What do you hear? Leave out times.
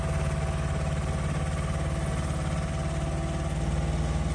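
Diesel engine of a crane truck running steadily to power the crane hydraulics.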